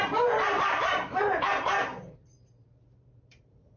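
Small dog barking in a quick run of yaps for about two seconds, then stopping.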